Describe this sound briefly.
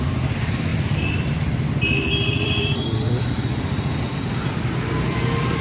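Roadside traffic on a wet city street: motorcycles and cars passing, with a steady low rumble.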